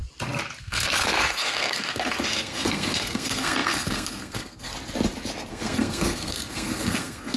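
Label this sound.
backpack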